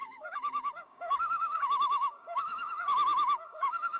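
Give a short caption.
Common loons giving their tremolo calls: loud, rapidly wavering laughing calls, two birds overlapping, which begin suddenly and stop abruptly.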